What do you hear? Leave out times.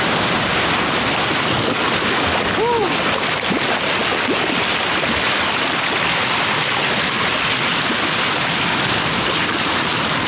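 River rapids rushing and splashing over boulders and a rocky bed, a steady even noise.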